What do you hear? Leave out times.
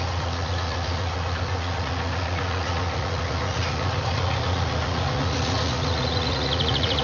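SM42 diesel shunting locomotive (Fablok 6D) hauling a freight train as it approaches, its diesel engine drumming with a steady low note.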